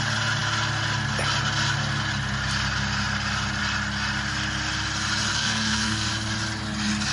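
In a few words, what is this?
tractor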